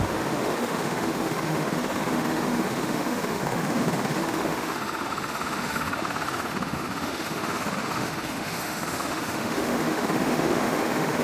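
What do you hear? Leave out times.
Steady rushing noise of jet aircraft on a ship's flight deck.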